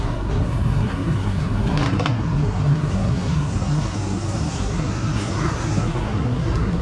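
Steady low hum of an airport shuttle train standing at its platform with doors open, with passengers' voices and movement over it.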